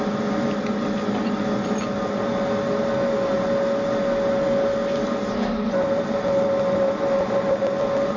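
Bridgeport milling machine running, its end mill cutting into a cylinder-cover casting to open out the bore: a steady machine hum with a constant whine.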